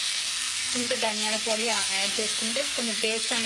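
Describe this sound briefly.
Mutton pieces frying in oil in a kadai, a steady sizzle.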